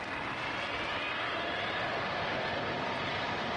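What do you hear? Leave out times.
Heavy rain falling steadily with a constant hiss.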